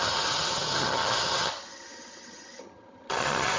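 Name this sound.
welder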